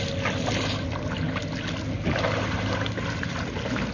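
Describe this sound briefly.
River water splashing and sloshing around a person's legs as they wade through the shallows carrying a cast net, with a few sharper splashes and a steady low hum underneath.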